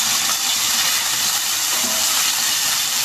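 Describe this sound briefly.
Marinated pork steak slices sizzling steadily as they fry in olive oil and butter in a nonstick pan, with a few light scrapes and taps of a utensil turning them. The meat is fried in a small batch so it sears dry rather than releasing water and stewing.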